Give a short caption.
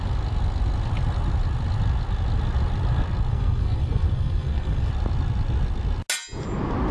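Steady traffic and wind rumble on the microphone while cycling beside a road.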